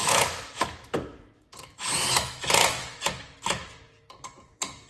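Small cordless impact wrench hammering the spring-loaded clutch cover bolts snug on a CVT clutch: two bursts of about a second each, then several short blips.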